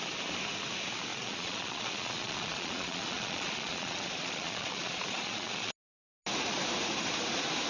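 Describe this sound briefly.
Steady hiss of rushing water.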